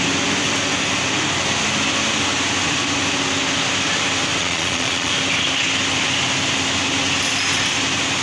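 Diesel engine of a Komatsu crawler excavator running with a steady hum while it works its boom hydraulics, with a couple of faint clicks about five and a half and seven and a half seconds in.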